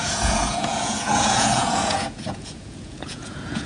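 Black marker drawing on newspaper: the felt tip faintly scratching across the thin paper for about two seconds, then stopping.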